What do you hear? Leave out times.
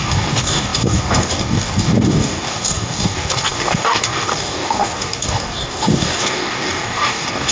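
A dog moving about on grass with a stick in its mouth: irregular soft thumps and clicks.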